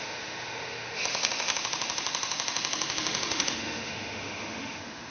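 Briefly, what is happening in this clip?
A&K M249 Para SAW airsoft electric machine gun firing long full-auto bursts, a fast rattle of shots.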